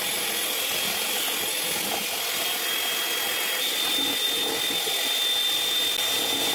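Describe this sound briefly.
Corded electric hand mixer running with its beaters in a stainless steel bowl, whipping heavy cream into whipped cream: a steady motor hum with a high whine.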